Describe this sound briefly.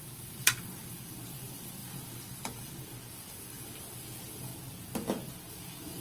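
A pot of chicken soup boiling steadily while a metal ladle skims off the foam, the ladle clicking against the aluminium pot a few times.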